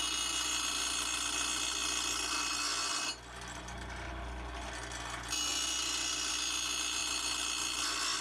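Belsaw 10452 saw sharpener's gumming wheel grinding the gullets of a 32-inch circular saw blade's steel teeth, a steady harsh grinding hiss. It grinds for about three and a half seconds, eases off to the quieter running of the grinder motor for about two seconds, then grinds again for about three seconds before easing off near the end.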